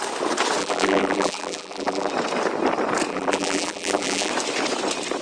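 Wooden house framing cracking and splintering as an excavator pulls it apart, with boards and debris clattering and crashing down in a continuous crunching din, loudest about a second in.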